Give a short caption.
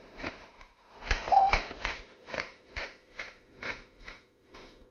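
Hand-twisted pepper mill grinding peppercorns.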